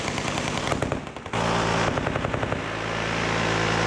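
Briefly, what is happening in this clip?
Machine guns on a firing line.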